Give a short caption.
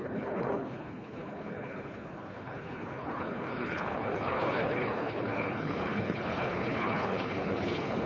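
Jet aircraft engines.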